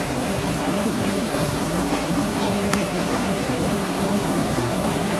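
Steady hum and water noise of a running reef aquarium system, its pumps and circulation going without change.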